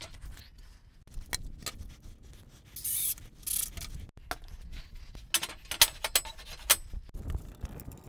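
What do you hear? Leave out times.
Cordless drill pre-drilling and driving screws into a wooden block clamped to a steel parallel bar.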